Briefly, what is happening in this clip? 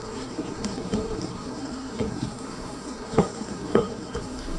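A spoon tossing sliced radishes in a small glass bowl: soft, scattered taps and clinks against the glass.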